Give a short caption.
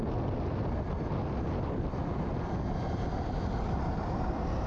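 Honda CRF250 single-cylinder dirt bike engine running under way, under a steady rush of wind on the microphone.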